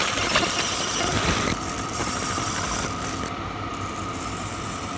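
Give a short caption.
Laser engraving machine running as it marks metal pen caps.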